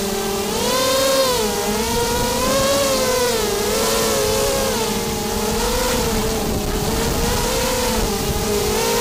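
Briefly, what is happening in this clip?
FPV racing miniquad's brushless motors and propellers whining, the pitch constantly rising and falling as the throttle is worked during freestyle flying.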